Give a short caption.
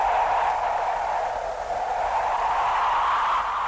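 Wind and surf from a rough, whitecapped sea.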